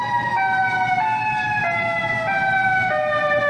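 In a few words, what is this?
tornado siren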